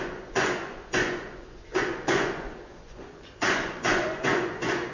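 Repeated hammer blows on a building site, about ten strikes at an uneven pace with a pause near the middle, each leaving a short ring.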